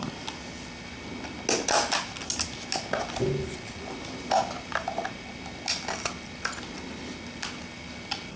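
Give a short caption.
Crinkling packaging and small plastic clicks as a roll of 35mm film is unpacked for loading.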